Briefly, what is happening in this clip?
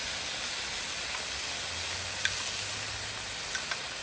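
Teriyaki sauce hissing and steaming as it is spooned onto chicken on a hot flat-top griddle: a steady sizzle, with a few faint clicks.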